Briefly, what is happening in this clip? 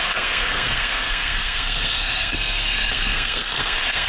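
Fire engine's engine running steadily with a low rumble.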